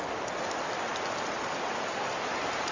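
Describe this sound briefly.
Steady hiss of wet precipitation falling, with faint scattered drop ticks.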